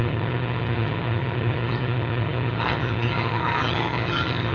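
Steady low background hum, with soft scraping from a steel ladle stirring coconut milk into jaggery syrup in a stainless steel pan, starting about three seconds in.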